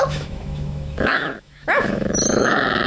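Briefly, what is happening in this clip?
Pit bull puppy growling in four short runs with brief pauses between, some opening with a quick high yip.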